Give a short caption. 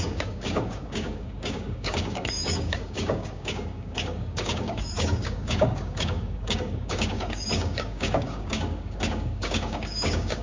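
Automatic pneumatic filling machine for strips of plastic ampoules running: air cylinders and indexing parts clacking in a fast, even rhythm.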